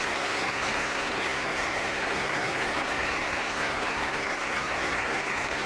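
Congregation applauding steadily, dying away near the end.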